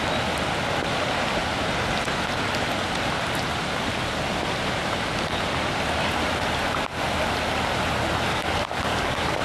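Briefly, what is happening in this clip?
Steady hiss of heavy rain and floodwater running over a flooded road.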